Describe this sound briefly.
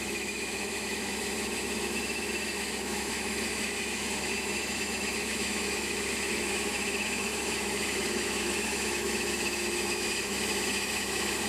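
Metal lathe running steadily.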